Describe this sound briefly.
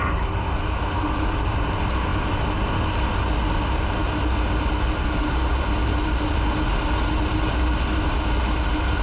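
Motorcycle on the move.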